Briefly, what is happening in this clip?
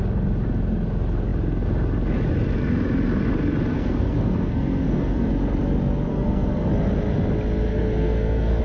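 Outboard motor of a small inflatable boat running steadily under way while trolling, with water rushing along the hull.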